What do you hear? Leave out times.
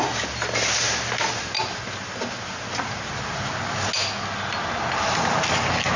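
Scattered light clicks, knocks and rubbing as a new serpentine belt is worked by hand around the engine's pulleys and tensioner.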